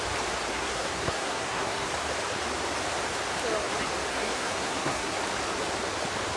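Steady rushing of a creek's flowing water.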